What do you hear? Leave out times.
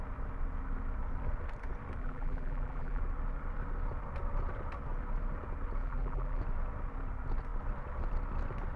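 Steady low rumble of a bicycle-mounted GoPro riding along a city street: wind and road noise on the microphone, with a few scattered clicks and knocks.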